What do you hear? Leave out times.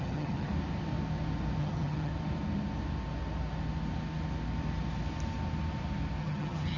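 SkyTrain Expo Line car, heard from inside, running along the elevated guideway with a steady rumble of wheels on rail.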